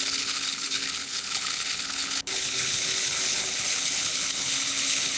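Electric blade coffee grinder whirring as it grinds a load of whole beans. It runs in two stretches with a brief break about two seconds in, then stops abruptly just before the end.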